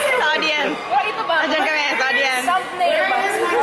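Several people chatting, their voices overlapping, with no other sound standing out.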